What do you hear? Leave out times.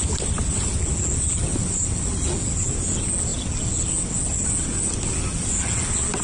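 Outdoor ambience dominated by a steady, high-pitched insect chirr, with a low rumble of wind underneath.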